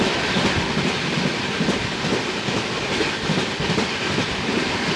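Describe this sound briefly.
Passenger express train running at high speed: a steady rush of wheels clattering over the rails.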